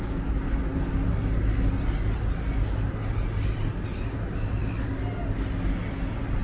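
Steady low rumble of road traffic, with a few faint chirps above it.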